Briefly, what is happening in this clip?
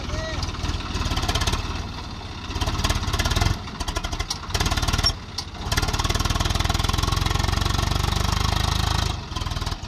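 Swaraj 744 XT tractor's three-cylinder diesel engine working under load as the tractor tries to drive out of soft sand with its wheels dug in. The engine is uneven.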